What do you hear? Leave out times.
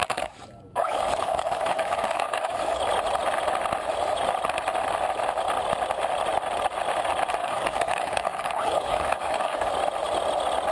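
RC car's motor and drivetrain running hard with its tyres rolling over rough pavement, heard from a camera riding on the car.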